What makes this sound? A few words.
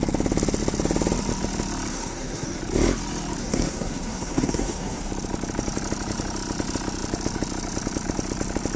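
motorcycle engine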